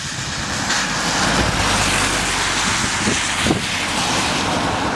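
A lorry driving past on a wet road: tyre hiss and engine noise swell about a second in and ease off near the end as it moves away, with some wind on the microphone.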